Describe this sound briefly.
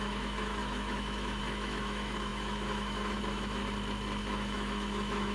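Mini lathe running with a steady motor whine while a tool in the new quick-change tool post takes a turning cut on a small metal workpiece.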